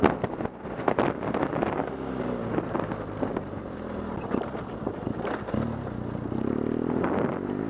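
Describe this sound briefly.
BMW R 1200 GS Adventure's boxer twin engine running under way, its revs rising and falling.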